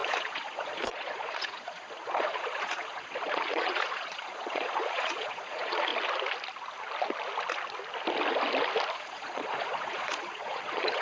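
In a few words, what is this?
kayak paddle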